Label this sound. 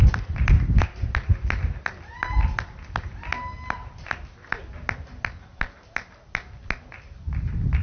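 clapping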